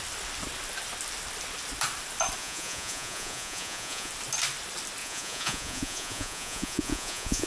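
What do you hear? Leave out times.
Steady light rain falling, with a few scattered sharp clicks and low knocks.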